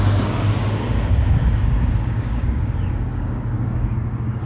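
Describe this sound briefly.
Road traffic: a vehicle passing on a nearby road.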